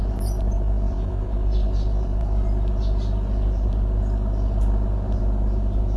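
A steady low hum with a constant pitched drone, unchanging throughout. Faint scattered high ticks and chirps sit above it.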